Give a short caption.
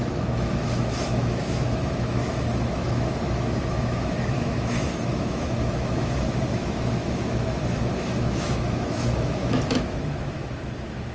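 Hose-fed industrial steam iron pressing a wool trouser waistband: short hisses of released steam, about five of them, over a steady rushing noise with a low hum.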